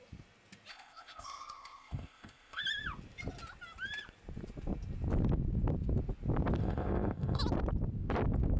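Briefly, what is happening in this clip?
Girls' voices laughing and squealing over a loud low rumble.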